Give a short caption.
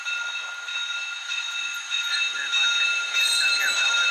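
VIA Rail F40PH diesel locomotive approaching, its engine and wheels growing steadily louder, over a steady high-pitched whine.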